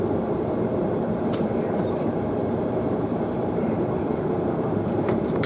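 Steady low background rumble with a few faint sharp ticks: one about one and a half seconds in, and three in quick succession near the end.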